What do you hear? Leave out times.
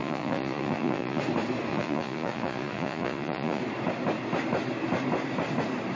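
Freight train of loaded hopper wagons rolling past close by, the wheels clicking over the rail joints in a rapid, even rhythm over a steady rumble.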